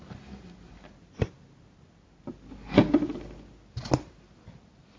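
A few sharp clicks and taps: handling noise on a hand-held phone. One click comes about one and a half seconds in, a short rattling cluster about three seconds in, and two quick clicks just after four seconds.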